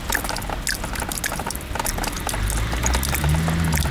M. Valančiaus g., Kaunas, Lithuania - Melting ice dripping
Melting ice dripping from a windowsill of a semi-abandoned industrial building. Recorded with ZOOM H5.